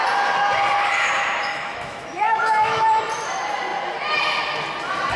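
Volleyball rally in a gymnasium: shoes squeaking on the hardwood court, a few sharp smacks of the ball being hit about halfway through, and players and spectators calling out, all echoing in the hall.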